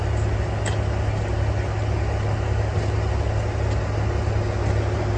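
Diesel engine of a KiHa 11 railcar idling at a station platform: a steady low drone that does not change.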